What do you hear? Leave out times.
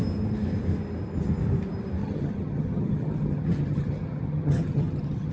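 Interior of a Belkommunmash BKM 60102 tram on the move.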